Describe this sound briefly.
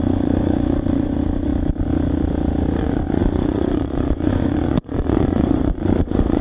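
Dirt bike engine running continuously under varying throttle while riding a rough, rocky trail, heard close up from the bike itself.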